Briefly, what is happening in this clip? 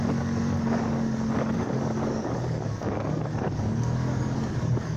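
ATV engine running while driving along a dirt trail, its note stepping up and down as the throttle changes, over a steady rush of noise.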